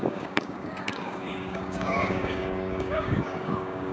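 A football kicked once, a sharp thud about half a second in, over a steady droning hum.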